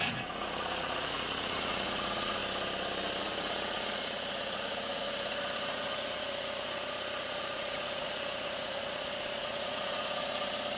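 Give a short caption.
Compressed air hissing steadily out of the open end of an air hose.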